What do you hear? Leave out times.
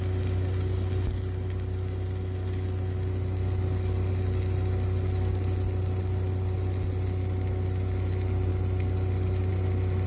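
Stick welding on steel pipe: the electrode arc burning with a steady crackling hiss over the constant drone of an engine-driven rig welder running.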